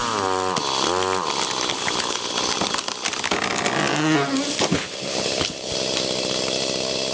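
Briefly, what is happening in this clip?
Echo two-stroke chainsaw running and cutting into a tree trunk, the engine pitch wavering under load.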